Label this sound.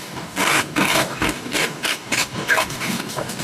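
scraping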